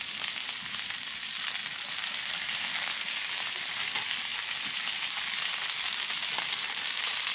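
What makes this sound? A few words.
frying meat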